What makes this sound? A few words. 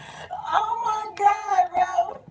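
laughter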